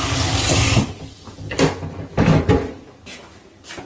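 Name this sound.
water tap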